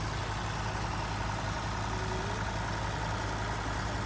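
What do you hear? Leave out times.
Tractor engines running steadily at low speed, a constant low hum throughout, with the murmur of an outdoor crowd.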